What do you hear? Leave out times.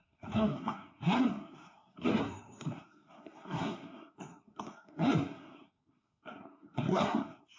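Zipper of a swag carry bag being pulled closed along the packed bag, with the bag fabric rustling as it is handled.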